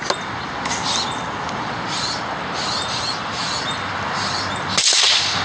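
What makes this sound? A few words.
gunshot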